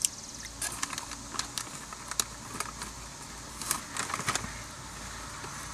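Plastic snack bag of caramel corn puffs crinkling and crackling in a run of short, sharp rustles as a hand rummages inside it for a piece, easing off about four and a half seconds in. A steady low hum sits underneath.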